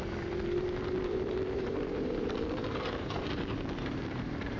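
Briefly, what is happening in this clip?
Ducati Multistrada 1200's L-twin engine under way on the road, its note climbing gradually as the bike gathers speed, over a steady rush of wind noise.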